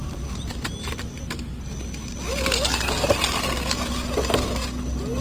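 Axial Jeep Wrangler RC truck's electric motor and gears, heard from a camera mounted on the truck: a whine that rises and falls with the throttle, with gear rattle and clicks as it drives over dirt, louder from about two and a half seconds in.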